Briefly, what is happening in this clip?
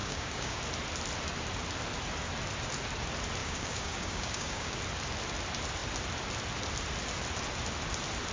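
Steady rain on window glass: an even hiss of many small drops striking the pane.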